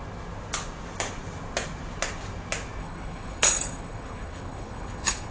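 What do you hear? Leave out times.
Light, repeated taps of a metal fork against an eggshell to crack it, about ten spread out.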